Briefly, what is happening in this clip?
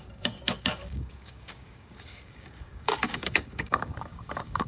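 Clicks and clunks of a gas pump nozzle being handled and hung back on the pump and of a vehicle's fuel cap being closed, ending in a sharp knock, over a low wind rumble.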